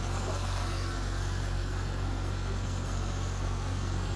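Radio-controlled race cars running laps on a dirt oval: a steady, even noise with a constant low hum underneath.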